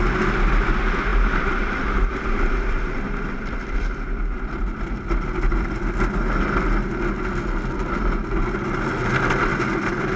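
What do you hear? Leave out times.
Soap box cart coasting fast downhill on asphalt with no engine: a steady rush of wind over the onboard camera mixed with the rumble of its wheels on the road and small knocks and rattles from its frame.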